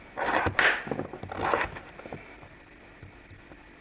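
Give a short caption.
Kitchen knife cutting a zucchini into large chunks on a wooden cutting board: about half a dozen separate knocks and short scrapes at irregular intervals.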